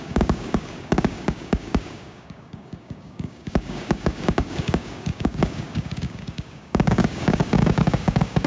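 Fireworks going off: a rapid string of sharp bangs and crackling reports, thickening into a dense, loudest barrage of shots about six and a half seconds in, then dying away near the end.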